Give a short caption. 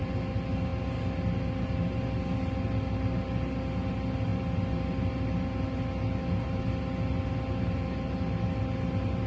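Steady machine hum: a few fixed tones over a low rumble.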